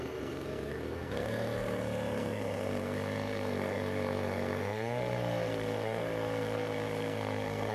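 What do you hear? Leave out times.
Small two-stroke chainsaw cutting dry, dead birch logs.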